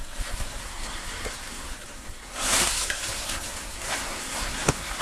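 Wind rumbling on the microphone and water rushing past the hull of a sailboat under way. About three seconds in, a louder hissing wash of water comes, and a sharp knock sounds near the end.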